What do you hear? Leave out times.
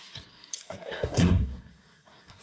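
A 1/4-inch ratchet with a 10mm socket clicking in quick strokes as it undoes the signal-wire nut on a starter motor solenoid.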